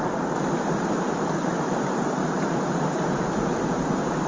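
Steady outdoor wind and water noise around a small inflatable fishing pontoon on a rippled pond, with no distinct events.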